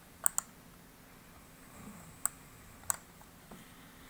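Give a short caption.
Computer mouse buttons clicking in an otherwise quiet room: a quick double click.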